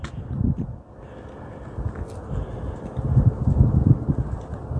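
Handling noise on a phone's microphone: a sharp click just after the start, then irregular muffled low thumps and rumbling as the phone is moved about.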